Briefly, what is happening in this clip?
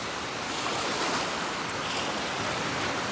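Small waves breaking and washing up a sandy shore.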